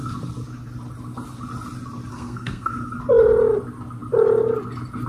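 A cat meowing twice, each meow short and about half a second long, the second following about a second after the first.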